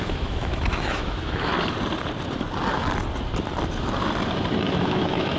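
Figure skate blades gliding and scraping on ice, with a series of swishing strokes about once a second.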